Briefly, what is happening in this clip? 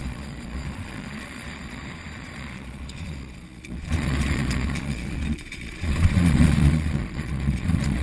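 Wind buffeting the microphone on a sailing yacht's deck, swelling and easing in gusts, with the rustle and flap of sail cloth being gathered in by hand.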